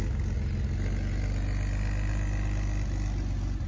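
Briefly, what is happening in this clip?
BMW E24 M6 straight-six engine running steadily at idle, heard close to its twin exhaust tips.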